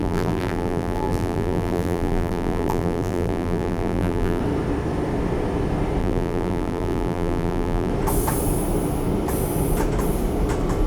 Man briefly emerges from anesthesia, Memorial Hermann Hospital, Houston, Texas
My father sleeps after an operation; snores, wakes up, says some stuff, falls asleep and snores some more. Whirring machines, people talking...
Tascam DR100 MK-2 internal cardioids
TX, USA, July 2012